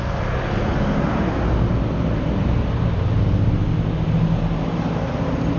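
Car driving slowly in traffic: a steady engine hum with road and tyre noise.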